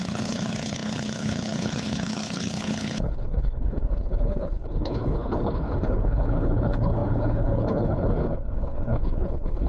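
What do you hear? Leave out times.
A garden tractor's small engine running hard as it pulls a weight-transfer sled.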